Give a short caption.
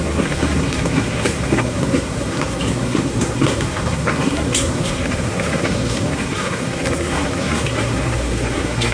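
A person eating peeled shrimp and rice by hand: faint close-up chewing and wet mouth sounds with small scattered clicks.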